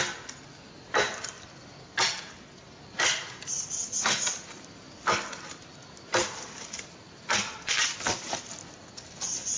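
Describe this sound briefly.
Machete chopping a wooden pole.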